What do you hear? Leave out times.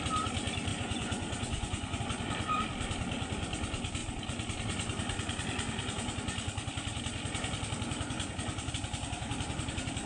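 Small stationary engine at a well-boring rig running steadily with a fast, even exhaust beat.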